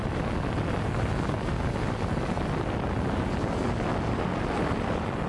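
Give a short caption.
Steady whirring rush of a camera drone's propellers and motors picked up by the onboard camera's microphone, mixed with wind noise on the mic. It is loud and unbroken.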